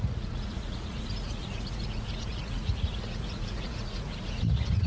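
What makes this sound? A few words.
birds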